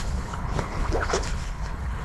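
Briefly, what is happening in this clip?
Rustling and clicking of hands and gear as a crappie is threaded onto a fish stringer, with many short handling clicks, over a steady low rumble.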